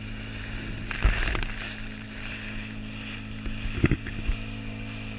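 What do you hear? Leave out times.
Outboard motor of an inflatable boat running steadily at speed, a constant drone under the hiss of rushing water and wind.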